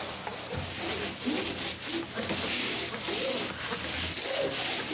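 Paint roller rolling primer onto wood in repeated back-and-forth strokes, a wet rubbing swish with each pass.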